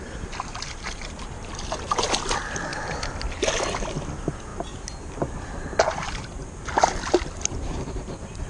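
A hooked smallmouth bass being handled and unhooked in a kayak: scattered small clicks, knocks and splashes as the fish flaps, over a low hiss.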